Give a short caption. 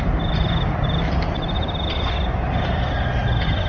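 Outdoor ambience.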